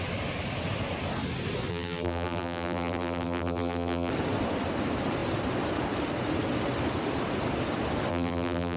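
Steady rushing of a fast-flowing, muddy stream, a continuous hiss and roar of water that gets a little louder about two seconds in.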